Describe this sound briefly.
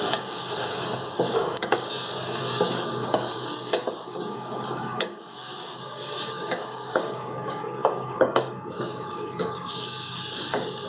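A metal slotted spoon stirring prawns, onions and capsicum in a stainless steel kadai, with irregular clinks and scrapes of metal on the pan.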